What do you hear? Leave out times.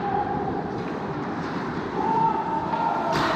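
Ice hockey game in a rink.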